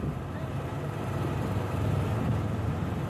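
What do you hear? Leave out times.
City bus engine heard from inside the cabin, its pitch rising and falling several times as the bus gathers speed through traffic, with voices chattering in the background.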